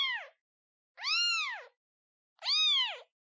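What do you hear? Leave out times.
A newborn kitten, a day old, meowing over and over to call its mother.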